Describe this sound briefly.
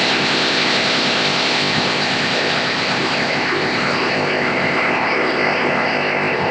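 WashTec rollover gantry car wash machine running over a car: a steady loud rushing noise with a faint high whine.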